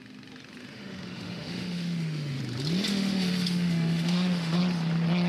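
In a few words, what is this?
rally car engine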